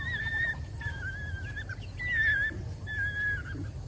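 African wild dogs at a carcass giving a series of high, wavering whistle-like whines, about five calls each lasting under a second, the one about two seconds in the loudest.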